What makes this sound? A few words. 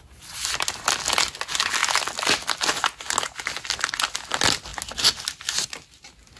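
packaging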